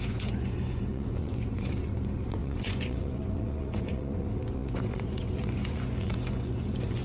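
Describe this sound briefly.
Mini excavator engine running at a steady speed.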